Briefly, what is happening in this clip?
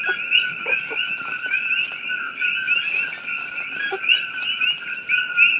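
Dense night chorus of many coqui frogs, their short two-note "co-qui" calls overlapping without a break.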